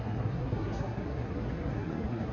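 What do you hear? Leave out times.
Mercedes-Benz Citaro city bus driving, heard inside the passenger cabin: a steady low engine and drivetrain hum under road noise.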